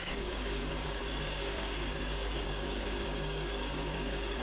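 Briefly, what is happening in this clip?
Industrial sewing machine stitching a seam in short runs, about nine of them and often in pairs, with its motor humming steadily between runs.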